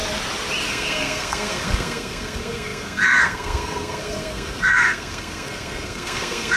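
A bird calling three times, each call short and harsh, about a second and a half to two seconds apart.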